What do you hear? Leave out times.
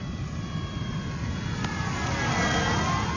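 Foam RC model of a GA8 Airvan flying past, its motor and propeller whining.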